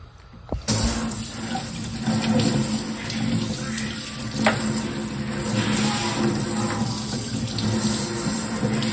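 Water tap running hard into a sink. The flow is turned on suddenly about half a second in and shut off near the end.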